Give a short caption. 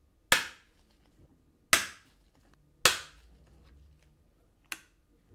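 Diagonal cutters snapping through the thin plastic partition of a Mazda Miata gauge cluster housing.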